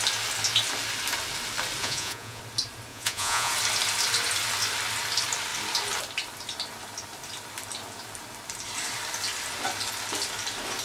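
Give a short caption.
Battered pumpkin flowers deep-frying in hot oil.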